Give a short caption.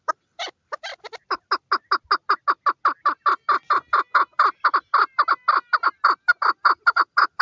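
A female chukar partridge calling.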